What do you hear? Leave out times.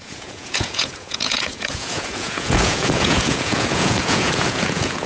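Handling noise from a rifle being settled onto a log and a hunter getting into a shooting position among tussock: clothing and dry grass rustling, with a few sharp clicks and knocks.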